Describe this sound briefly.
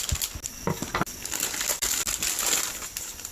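Clear plastic packaging crinkling and rustling as an anime figure and its plastic display base are unwrapped by hand, with a few light knocks.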